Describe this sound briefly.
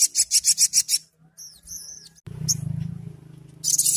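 A brown-throated sunbird (sogon) calling: sharp, very high chirps scattered throughout.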